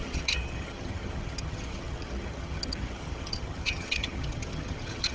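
Small irregular clicks of airsoft BBs being pressed one by one into an airsoft gun's magazine by hand.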